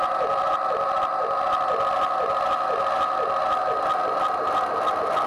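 Loud sustained electric guitar amplifier drone or feedback, holding steady pitches with a regular pulse about twice a second, left ringing as the drums stop.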